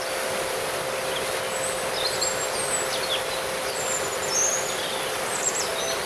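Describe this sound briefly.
Water running over a small stepped waterfall, an even rush, under a crystal harp holding long steady notes.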